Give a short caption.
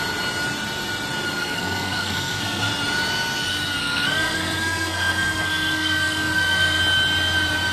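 Corded electric car polisher running with its foam pad on the paintwork, giving a steady high motor whine.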